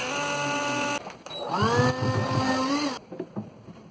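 Cordless drill drilling pilot holes into a wooden lid frame, in two short runs. The first whine stops about a second in. The second rises in pitch as the drill spins up and cuts off about three seconds in, and a small click follows near the end.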